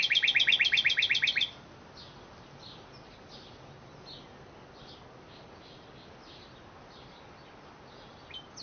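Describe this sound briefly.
Male northern cardinal singing: two long, loud, rapid trills of repeated notes.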